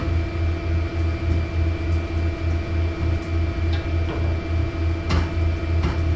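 A steady electrical hum with a low, throbbing drone, with a few light clicks and knocks of kitchen items being handled. The clearest knock comes a little past halfway.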